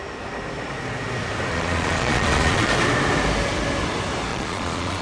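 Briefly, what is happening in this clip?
EF510 electric locomotive hauling a container freight train through a station at speed.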